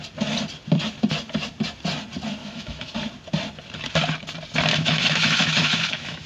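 Granular aquarium substrate poured from a plastic sachet onto the glass bottom of an empty tank: a scattered patter of falling grains, turning into a steady hiss of pouring about four and a half seconds in.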